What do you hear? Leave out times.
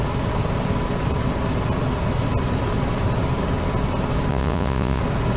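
Mi-35 helicopter in flight heard from on board: a loud, steady rush of rotor, engine and wind noise with a high whine that wavers slightly.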